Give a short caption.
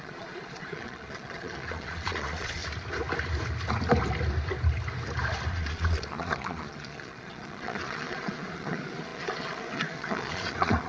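Splashing and sloshing of shallow stream water as a hand net on bamboo poles is worked through it among rocks, with scattered small knocks and scrapes.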